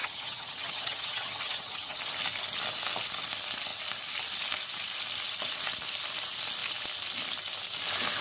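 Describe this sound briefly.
Shrimp frying in hot oil in a wok, sizzling steadily with fine crackling.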